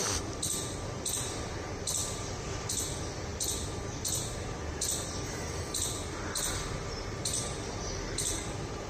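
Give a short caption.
Indian palm squirrel calling.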